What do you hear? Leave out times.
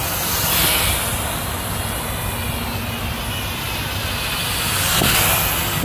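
JJRC H8C toy quadcopter's geared motors and propellers whirring in flight, the pitch of the buzz sweeping up and down as it moves about; its motor gears run on freshly fitted ball bearings.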